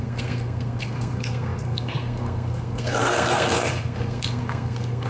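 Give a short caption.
People slurping and chewing instant ramen noodles.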